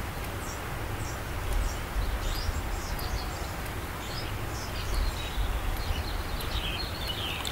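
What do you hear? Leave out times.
Running water, a steady stream or trickle.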